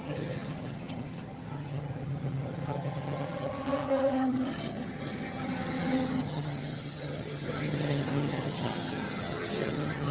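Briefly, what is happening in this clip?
Renegade-class race car engines running around the oval, their pitch rising and falling as the cars pass.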